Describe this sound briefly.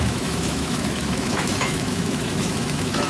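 Food sizzling as it fries in hot oil in a pan, with a few sharp taps of a cooking utensil against the pan.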